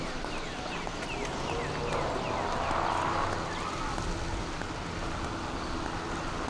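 Footsteps on a concrete sidewalk, with birds chirping in quick falling notes over a faint steady hum.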